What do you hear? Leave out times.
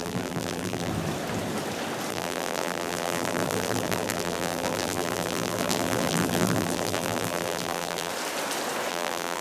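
Steady rain falling on a swimming pool and wet concrete deck: a dense hiss of drops splashing on water and pavement.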